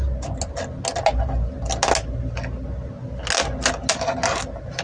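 A hand stapler clicking and snapping repeatedly as it staples the edges of a cut plastic water bottle shut, in a string of irregular sharp clicks.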